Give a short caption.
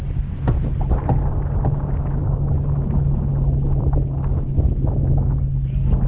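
Wind buffeting the microphone over water rushing and splashing along the hull and wake of a racing sailboat under sail, with a steady low hum underneath.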